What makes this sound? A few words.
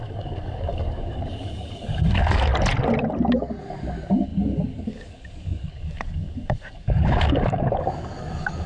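water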